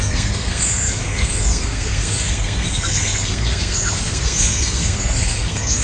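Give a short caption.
Many birds chirping throughout in quick, mostly downward-sweeping calls, over the steady low rush of a waterfall.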